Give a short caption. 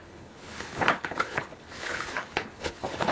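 Paper shopping bag and cardboard box rustling and scraping as a boxed laptop is handled and slid out of the bag, in irregular bursts with a few sharper knocks.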